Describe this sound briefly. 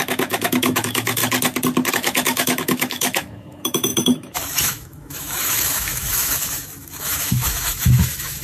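Kitchen prep sounds.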